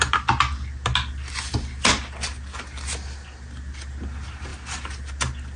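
Plastic keys of a desktop calculator pressed in a quick run of clicks, with one louder tap about one and a half seconds in, then a few fainter, sparser taps.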